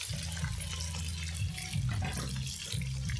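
Cut potatoes frying in hot oil: a steady sizzle with small crackles, over a steady low rumble.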